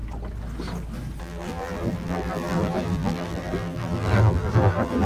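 Small wooden boat being poled through shallow water between bushes: water sloshing, rustling and knocks from the pole and hull, louder about three and a half to four and a half seconds in, over a steady rumble of wind on the microphone.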